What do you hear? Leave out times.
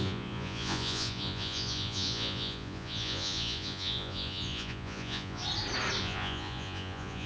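Small birds chirping on and off, over a low steady hum.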